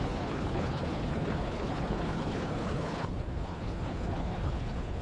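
A whale-watch boat's engines running at speed under way, a steady low drone under the churning rush of its wake, with wind buffeting the microphone. The sound changes abruptly about three seconds in, with less high hiss.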